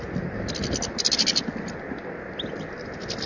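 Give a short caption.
European goldfinches pecking and cracking sunflower seeds on a bird table: scattered small clicks and scratches of beaks in seed.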